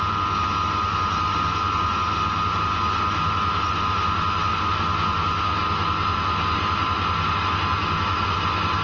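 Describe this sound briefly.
Metal clicks and scrapes as the Harrison lathe's three-jaw chuck is tightened with a chuck key.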